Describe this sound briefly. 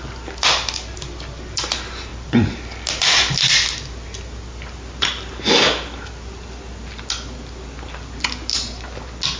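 Snow crab legs cracked and pulled apart by hand: scattered sharp cracks and clicks of shell, with a few wet eating sounds between.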